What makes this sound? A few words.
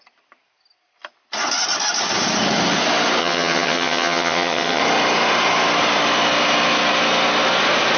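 tractor engine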